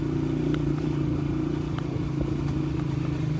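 Motorcycle engine running at a steady low speed while riding along a gravel road, with a few light clicks.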